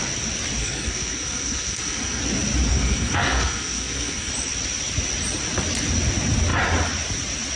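Steady high-pitched insect drone, with two brief soft hisses about three and six and a half seconds in.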